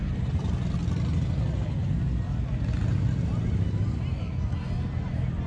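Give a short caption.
Harley-Davidson motorcycle engines running, a steady deep rumble, with crowd voices in the background.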